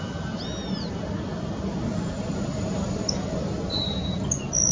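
Steady low rumble of an Airbus A320neo's Pratt & Whitney PW1100G geared turbofan engines as the airliner rolls along the runway, with small birds chirping over it, the loudest a short high chirp near the end.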